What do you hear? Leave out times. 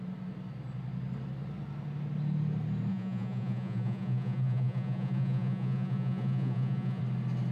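Diesel railcar running under power, heard from on board.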